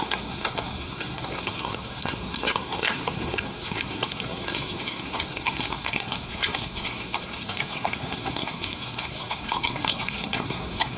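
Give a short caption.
A dog eating soup from a bowl: continuous wet chewing and slurping mouth noises with many sharp little clicks.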